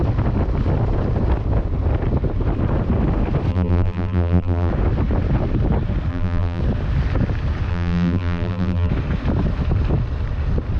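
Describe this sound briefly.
Wind rushing over the microphone at riding speed, over the steady rumble and crackle of mountain-bike tyres rolling on a loose dirt and gravel road.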